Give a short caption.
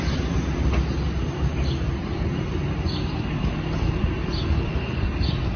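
Outdoor background noise.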